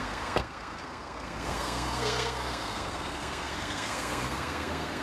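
A car door shuts with a single sharp thud about half a second in, then the taxi's engine runs as the car pulls away.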